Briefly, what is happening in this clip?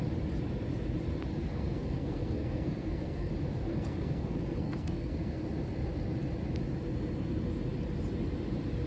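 Steady cabin noise of an Airbus A320 descending on approach for landing: the low rush of airflow and engines, with a thin steady hum above it.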